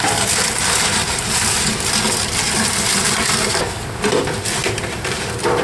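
Aluminium foil crinkling and rustling as hands press and tape it against the inside wall of a microwave, with many small crackles and taps.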